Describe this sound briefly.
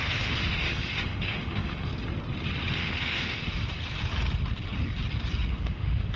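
Wind buffeting the microphone.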